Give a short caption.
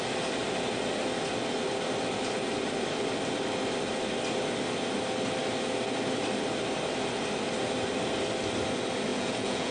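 Steady mechanical hum of a machine running in a small room.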